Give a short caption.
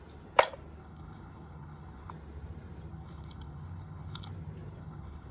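Spoon and glass handling while a falooda dessert is assembled.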